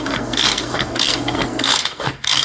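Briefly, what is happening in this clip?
A manual food processor chopping onions.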